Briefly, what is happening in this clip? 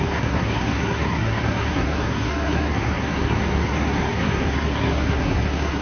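TimberKing band sawmill's engine running steadily at an even pitch and level.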